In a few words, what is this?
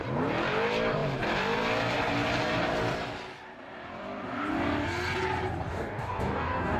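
race car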